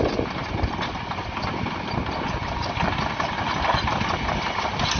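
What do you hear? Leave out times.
Kobelco long-reach excavator's diesel engine running steadily as the machine works.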